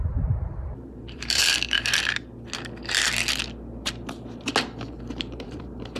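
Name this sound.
pill bottle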